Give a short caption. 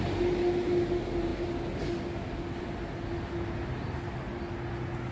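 Road traffic noise: a steady low rumble of vehicles.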